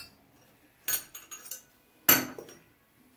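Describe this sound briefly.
Metal clinks and knocks of chrome faucet trim being fitted back onto a tub faucet's valve stem.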